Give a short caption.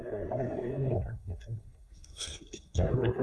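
Muffled underwater crunching and scraping as a gloved hand digs an object out of the gravelly, silty riverbed, heard through a waterproof camera housing.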